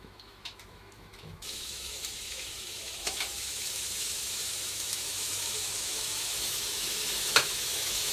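Raw chicken breast fillets sizzling on the hot ribbed plate of an open electric contact grill. The sizzle comes in suddenly about one and a half seconds in and holds steady, with a few sharp clicks, the loudest one near the end.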